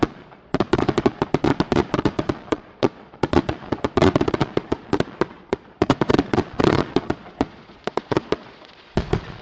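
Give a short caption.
Aerial fireworks display.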